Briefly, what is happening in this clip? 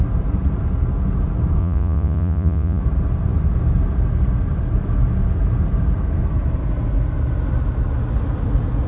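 Steady low rumble of a car driving on a highway, heard from inside the cabin: road and engine noise.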